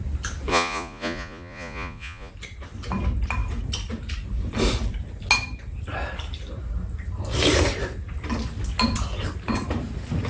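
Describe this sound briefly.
Spoons and chopsticks clinking and scraping against bowls and a pot during a meal, as irregular sharp clicks and taps.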